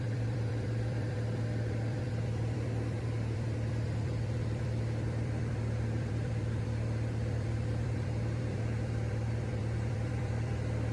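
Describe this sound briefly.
Cabin drone of a 1958 Cessna 182 Skylane's six-cylinder engine and propeller in steady cruise flight. A strong, unchanging low hum runs under a constant rush of air and engine noise.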